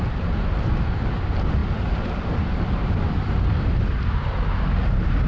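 Wind rumbling on the microphone of a camera riding on a moving bicycle: a steady low rumble with an even hiss above it.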